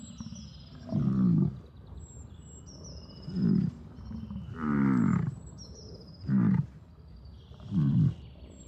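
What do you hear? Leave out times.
Bison grunting and bellowing.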